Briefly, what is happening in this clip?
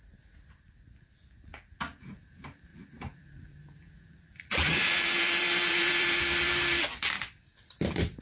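Cordless drill-driver backing screws out of a wooden crib frame: two runs at a steady speed.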